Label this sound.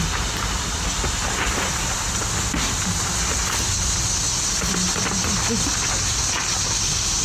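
boxing gloves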